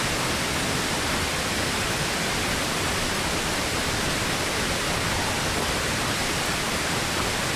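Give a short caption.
Steady rushing of a mountain stream, an even hiss with no breaks.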